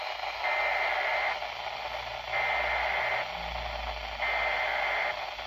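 Midland weather radio's speaker playing three bursts of emergency-alert (SAME) header data tones, each just under a second long and about a second apart, over steady radio static. The radio decodes the header but shows it as an unrecognized message.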